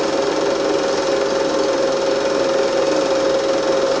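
Film projector running with a steady mechanical whir and a constant hum.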